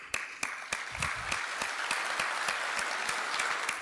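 Audience applauding, the clapping swelling to a full round after the first second.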